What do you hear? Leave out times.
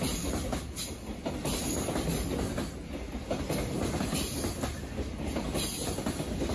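A long JR Freight container train passing close by.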